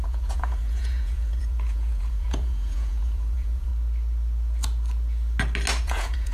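Hands working narrow double-sided tape onto a small paper box on a cutting mat: faint rustles and light taps, with a short cluster of sharp clicks about five and a half seconds in, over a steady low hum.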